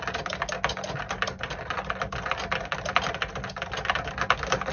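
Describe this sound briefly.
Steady typing on a JUKI Celavi FK212-JS keyboard's Topre Hipro switches with 25 g domes, its feet extended, picked up by an iPhone microphone. A fast run of key clacks with a few brief pauses.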